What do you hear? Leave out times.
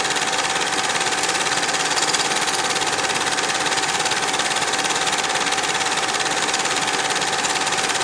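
Super 8 film projector running: a steady mechanical whir with a constant hum-like tone.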